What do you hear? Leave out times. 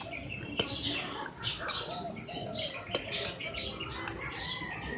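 Many small birds chirping busily and continuously, their short calls overlapping, with a few lower cooing calls underneath.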